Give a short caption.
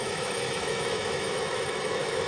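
Turbine-powered radio-controlled Mi-24 Hind model helicopter running.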